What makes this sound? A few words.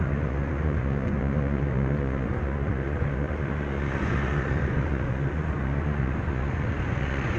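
road traffic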